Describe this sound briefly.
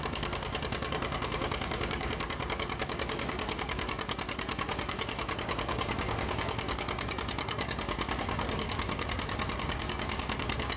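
John Deere two-cylinder tractor engine working hard under load as it pulls a tractor-pull sled, its exhaust popping in a rapid, even rhythm.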